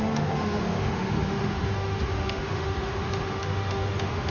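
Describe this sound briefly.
Busy street background: traffic noise with a steady hum and scattered sharp clicks.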